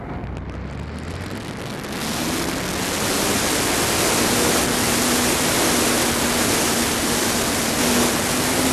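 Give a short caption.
Extreme Flight 64-inch MXS electric aerobatic RC plane's motor and propeller running under wind rush on its onboard microphone.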